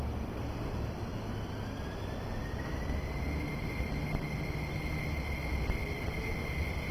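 MTR East Rail Line electric multiple-unit train pulling away, with a steady low rumble and a motor whine that rises in pitch over a couple of seconds, then holds steady; a second, lower whine starts rising near the end.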